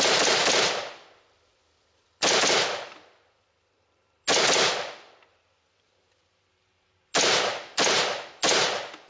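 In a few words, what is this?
rifle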